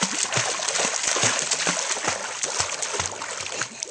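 A small child's feet kicking and splashing at the surface of lake water while swimming: a quick, irregular run of splashes that eases off near the end.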